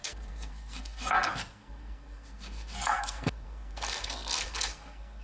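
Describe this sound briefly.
Kitchen food-prep handling on a wooden cutting board.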